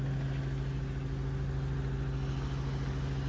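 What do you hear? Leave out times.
Helicopter in flight heard from inside the cabin: a loud, steady drone of engine and rotor noise over a constant low hum.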